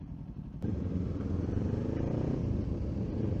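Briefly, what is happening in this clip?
Kawasaki Ninja 400's parallel-twin engine heard from on board while riding on a wet road.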